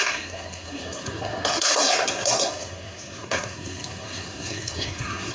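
A metal spoon scraping and scooping cooked pea pulao in an aluminium pot while it is served onto a plate, knocking against the pot several times.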